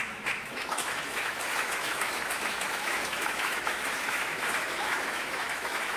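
Audience applauding: a few separate claps at first, filling out within about a second into steady applause from a crowd.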